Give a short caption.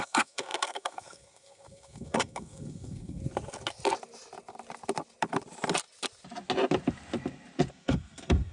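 Plastic push-rivet clips being pried out of a Can-Am Defender's plastic floor and dash trim with a hook tool: scattered clicks, scrapes and plastic knocks.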